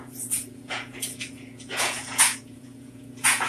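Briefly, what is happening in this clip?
Scattered light clicks, taps and scrapes of metal bicycle parts being handled as a new wheel's axle is fitted into a bicycle frame, at uneven intervals, over a steady low hum.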